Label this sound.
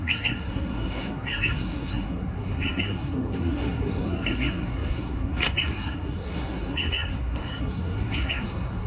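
bird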